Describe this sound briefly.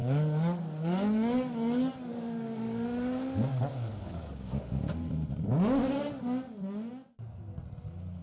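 Rally car engines revving hard through corners, one car after another, the pitch climbing and dropping sharply as the drivers lift, brake and change gear. Among them is a Mk2 Ford Escort.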